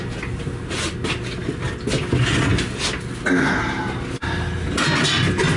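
Metal clinks, knocks and scraping in the engine bay as the engine-driven cooling fan is worked free, with a louder scraping rattle about four and a half seconds in.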